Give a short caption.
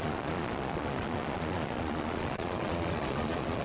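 Fast, swollen mountain stream rushing over rocks in whitewater.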